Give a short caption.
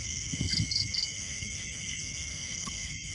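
Steady chirring of crickets, with short bursts of rapid chirping now and then. A few brief low noises stand out.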